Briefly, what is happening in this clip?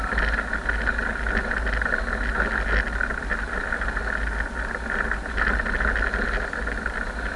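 City bus driving along a road, heard from inside the driver's cab: a steady low engine and road rumble with a constant higher drone and occasional faint clicks.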